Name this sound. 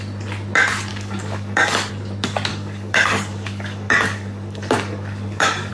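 spoon and bowl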